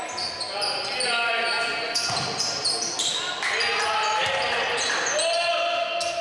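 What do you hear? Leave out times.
A basketball bouncing on a hardwood gym floor as it is dribbled during play, with players' voices calling out, in a reverberant sports hall.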